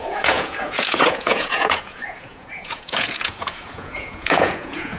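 A series of sharp cracks and knocks at irregular spacing: one about half a second in, a quick run of them between one and two seconds in, a few more just after three seconds, and a loud single crack near the end.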